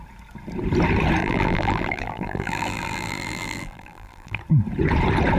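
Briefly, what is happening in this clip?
Underwater diver breathing through a regulator.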